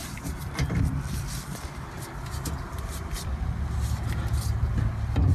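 Disc brake rotor turning on its greased wheel bearings while the spindle nut is tightened with a torque wrench: a low steady rumble and rubbing, with one sharp knock near the end.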